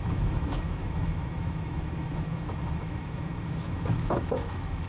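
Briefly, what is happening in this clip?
Car driving slowly over storm debris, heard from inside the cabin: a steady low rumble of engine and tyres.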